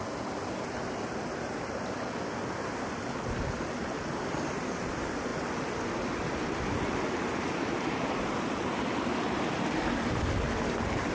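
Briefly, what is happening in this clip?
Steady rushing of flowing water from a stream, growing gradually louder.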